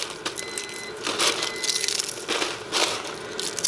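Dried eggshells being crunched up by hand on a food dehydrator tray: a dense crackling crunch that comes in repeated surges as handfuls are squeezed. The shells crunch because they are dry.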